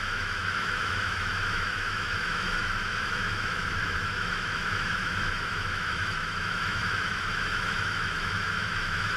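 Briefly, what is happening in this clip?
Ford 302 (5.0 L) V8 of a 1995 F-150 droning steadily at cruising speed, with a constant rush of wind over the outside-mounted microphone.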